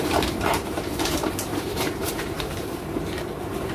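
Butter paper crinkling and rustling as it is rolled around a chicken-and-cheese filling: a run of small crackles for the first two seconds or so, then quieter.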